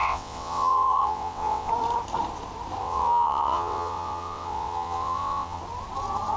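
Hens clucking and calling in a near-continuous run of drawn-out, wavering notes, louder about a second in and again past the middle.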